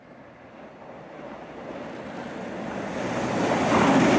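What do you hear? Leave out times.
Northern Class 195 diesel multiple unit approaching and passing along the line.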